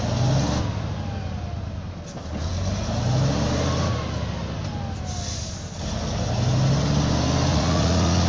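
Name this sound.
truck engine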